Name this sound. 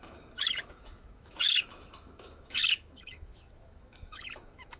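budgerigar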